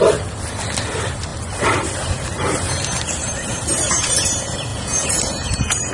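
Liger giving a few short, low grunts as it walks, spaced irregularly about a second apart.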